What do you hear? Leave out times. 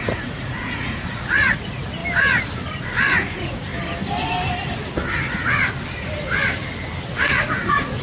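Crows cawing.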